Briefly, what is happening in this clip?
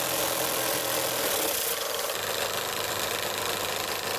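Model two-cylinder steam engine running steadily, with a constant hiss, as its flywheel drives a small dynamo.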